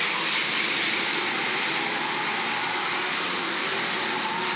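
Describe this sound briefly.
Engines of a pack of old saloon stock cars racing round an oval track, several running and revving at once, their pitches rising and falling as the cars pass through the bends.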